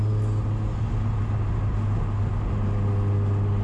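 Street-ported, single-turbo rotary engine of a Mazda RX-7 running under way, heard from inside the cabin. Its steady note wavers for a couple of seconds in the middle and then settles again.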